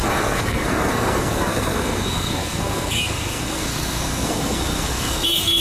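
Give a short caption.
Riding a two-wheeler through city traffic: its engine hums steadily under constant wind and road noise, while vehicle horns give short toots several times.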